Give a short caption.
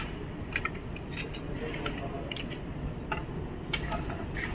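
Scattered light clicks and taps of a tape measure and marker being handled against a wall, over a low steady rumble.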